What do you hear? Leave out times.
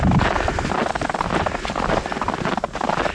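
Footsteps crunching through fresh snow at a walking pace, a steady run of repeated strides.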